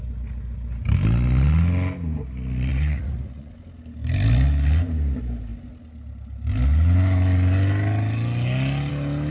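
Lada Niva's engine revving hard under load in deep loose sand. After a steady low run it surges twice, each time rising and falling back, and near the middle it goes into a third, longer rev that climbs and holds.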